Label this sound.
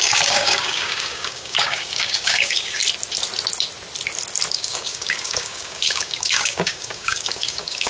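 pouring plaster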